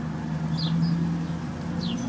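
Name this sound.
bird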